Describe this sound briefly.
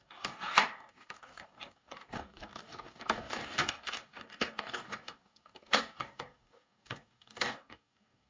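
A cardboard retail box and its packaging being opened and handled by hand: irregular clicks, taps, scrapes and rustles in quick clusters, with short pauses between them.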